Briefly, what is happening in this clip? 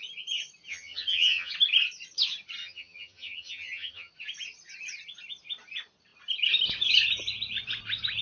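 Mixed small songbirds in an aviary chirping and twittering together in a dense chorus of rapid high calls.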